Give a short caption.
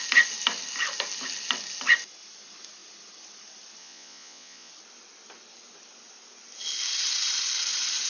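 Minced garlic sizzling in melted butter in a nonstick frying pan, stirred with a wooden spatula that scrapes and taps the pan.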